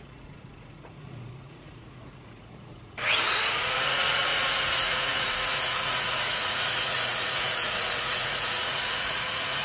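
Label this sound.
grinder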